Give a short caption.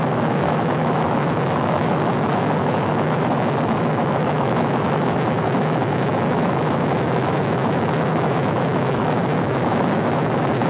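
Steady cabin noise of a Boeing 777 airliner in flight, heard inside the cabin at a window seat: an even, loud rush of engine and airflow noise with a low hum beneath it.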